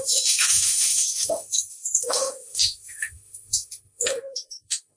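Bay leaves and whole spices dropped into hot oil in a kadhai: a burst of sizzling that fades over about two seconds into scattered crackles and pops.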